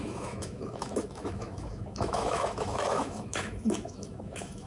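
Close-miked eating of a turkey sub sandwich: a bite into the soft roll right at the start, then chewing with wet mouth clicks and smacks, louder from about two seconds in.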